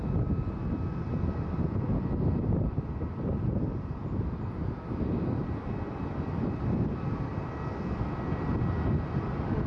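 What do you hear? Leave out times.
WestJet Boeing 737-800's CFM56 jet engines at high power on the takeoff run: a steady, loud rumble with a high fan whine running through it.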